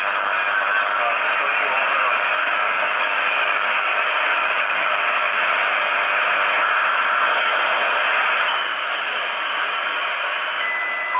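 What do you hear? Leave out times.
ICOM IC-PCR1000 shortwave receiver in lower sideband with a narrow 2.8 kHz filter, tuned down across the 40 m amateur band: a narrow band of hiss and static with faint garbled sideband speech.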